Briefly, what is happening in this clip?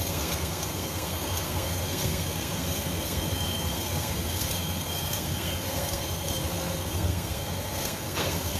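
CNC lathe running and machining a steel hydraulic jack sleeve under flood coolant: a steady low machine hum with an even hiss of coolant spray.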